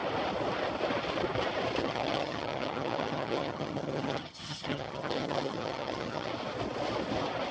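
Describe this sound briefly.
Wind buffeting the microphone of a bike-mounted camera during a road-bike ride at about 22–24 mph.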